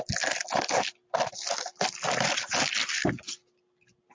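A sealed cardboard trading-card blaster box being torn open by hand: a run of irregular tearing, crackling and crinkling of wrapping and cardboard that stops about three and a half seconds in.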